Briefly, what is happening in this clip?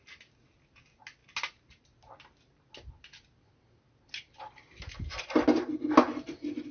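Scattered small clicks and scrapes of a screwdriver working a wire into a plastic relay socket's screw terminal.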